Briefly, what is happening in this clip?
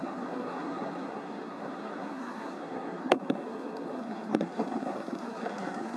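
Steady engine and road noise of the vehicle the recording is made from, driving along a street. A few sharp clicks cut through it.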